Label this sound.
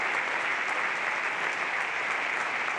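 audience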